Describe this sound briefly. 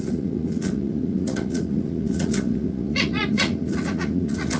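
Caged finches giving short chirps and clicks scattered through.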